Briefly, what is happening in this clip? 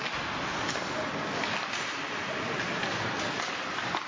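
Ice hockey game sounds in an arena: repeated sharp clacks and knocks of sticks, puck and boards over a steady din of crowd chatter.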